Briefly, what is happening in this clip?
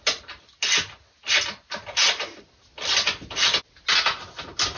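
Socket ratchet clicking in irregular runs of short strokes as an acorn nut is tightened onto the rear rack's mounting bolt, with occasional metal knocks against the rack.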